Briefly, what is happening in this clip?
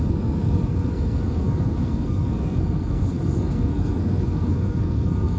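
Steady cabin noise inside an Airbus A320-family airliner descending on approach with flaps extended: a low, even rumble of the jet engines and airflow, with a faint steady hum over it.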